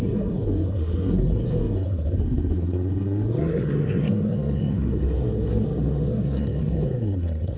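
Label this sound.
UTV engine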